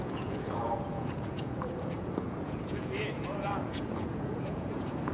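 Tennis balls being struck by racquets and bouncing on a hard court: a scatter of short, sharp pops, the loudest about two seconds in, over a steady murmur of distant voices.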